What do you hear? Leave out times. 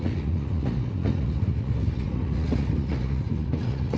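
Loaded container freight train rolling past: a steady low rumble of the flatcar wheels on the rails.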